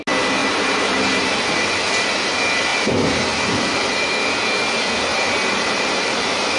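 Steady rushing noise of a running machine that starts abruptly and holds an even level, with a faint thin whine over it. A brief louder low sound stands out a little over two and a half seconds in.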